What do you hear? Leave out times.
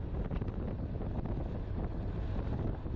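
Wind buffeting the microphone of a motorcycle moving at road speed: a steady, unbroken low rush of air and road noise.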